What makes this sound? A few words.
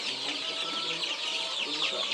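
chicks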